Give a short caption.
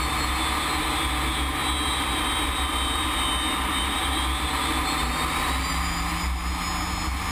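Jet engine of a BAC Strikemaster heard from inside the cockpit, running steadily and loud.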